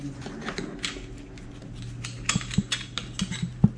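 Scattered light clicks and taps of a cargo net's nylon strap and its buckle hardware being worked by hand against a Jeep's roll bar. They come more often in the second half, with a sharper knock just before the end.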